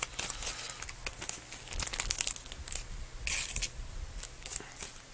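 Crinkling and rustling of packaging with small irregular clicks, and a short tearing sound about three and a half seconds in.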